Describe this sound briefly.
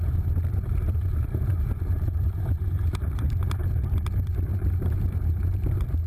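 Cyclocross bike riding over a dirt course, heard from a handlebar-mounted camera: a steady low rumble of wind buffeting the microphone and knobby tyres rolling on dirt, with a few faint clicks from the bike.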